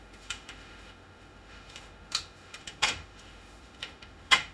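Light metallic clicks and knocks of a sheet-metal fan shroud being worked loose by hand inside a small steel PC case: a few scattered clicks, the loudest near the end.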